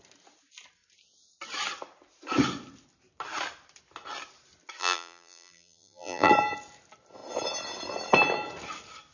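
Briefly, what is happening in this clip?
A series of short scraping strokes of metal on metal.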